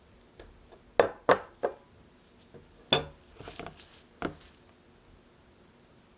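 A stainless-steel mesh sieve and a flour container clinking and knocking against each other and the rim of a ceramic mixing bowl as the flour is tipped in. There are about half a dozen short, sharp knocks, with a quick run of three about a second in and a few more scattered up to about two-thirds of the way through.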